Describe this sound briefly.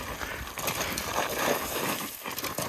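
Hiking boots crunching and sliding down loose scree in a run of irregular gravelly steps.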